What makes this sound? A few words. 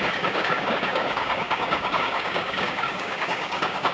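steam train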